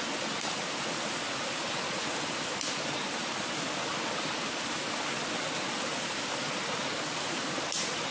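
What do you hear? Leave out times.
Steady rushing of a shallow rocky stream, with a few single sharp clicks scattered through.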